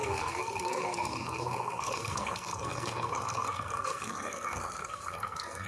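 A thin, steady stream of water pouring faintly into a glass tumbler.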